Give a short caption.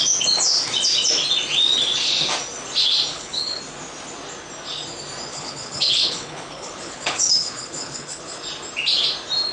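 European goldfinch twittering and calling.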